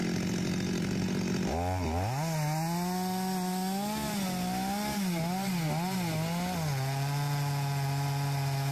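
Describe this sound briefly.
Two-stroke chainsaw at full throttle sawing xà cừ (khaya) wood.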